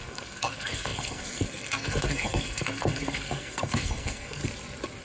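Black plastic spoon stirring drained ravioli and butter in a metal pot, with irregular knocks and scrapes of the spoon against the pot.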